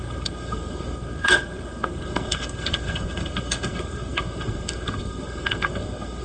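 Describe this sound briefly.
Small screws being driven into a Hubsan Zino drone's plastic body with a hand screwdriver: scattered light clicks and ticks.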